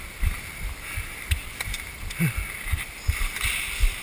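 Irregular low thumps and rumble on the microphone of a camera being carried around, with a faint short voice about halfway through.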